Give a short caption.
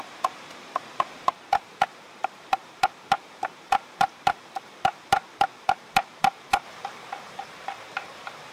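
A cleaver chopping on a thick round wooden chopping block.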